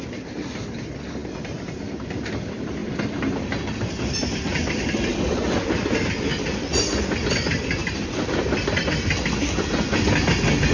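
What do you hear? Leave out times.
Freight train's diesel locomotive horn blowing for a grade crossing: a long blast, a shorter one and a final long blast.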